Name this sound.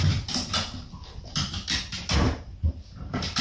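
dog claws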